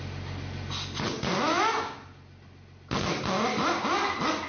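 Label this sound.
impact wrench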